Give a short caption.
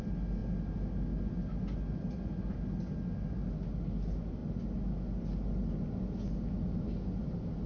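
Steady low running rumble of a KTM ETS Class 93/2 electric multiple unit travelling along the line, heard from on board.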